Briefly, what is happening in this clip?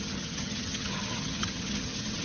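Hamburger patties sizzling on a grate over glowing charcoal: a steady hiss with a few faint crackles.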